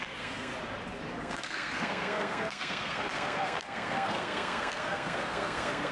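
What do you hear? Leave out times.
Ice hockey play in an indoor rink: sticks and puck clacking and knocking at irregular moments over a steady background of indistinct voices from spectators and players.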